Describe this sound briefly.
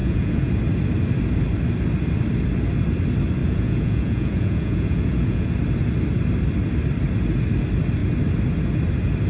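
Steady cabin noise inside a Boeing 737-800 on approach: a low rumble of airflow and CFM56-7B turbofan engines, with a faint steady whine above it.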